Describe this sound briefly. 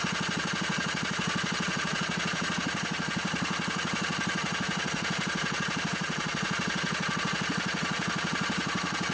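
W 239 engine with a Solex carburettor running steadily at idle.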